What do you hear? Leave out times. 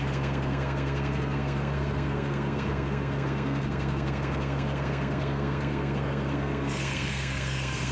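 Engine-driven Frick sawmill running at steady speed, its engine's drone unbroken throughout.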